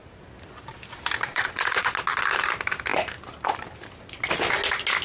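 Aerosol spray-paint can (Rust-Oleum Painter's Touch 2X Ultra Cover) being shaken, its mixing ball rattling in quick, irregular clicks to mix the paint before spraying; the rattling starts about a second in and pauses briefly about four seconds in.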